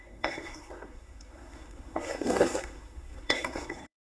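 Wooden spoon clinking and scraping in a ceramic bowl of doenjang soup, with a sharp knock about half a second in and another near the end, and a slurp of soup about two seconds in. The sound cuts off suddenly near the end.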